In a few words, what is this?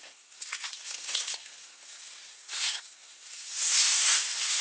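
wading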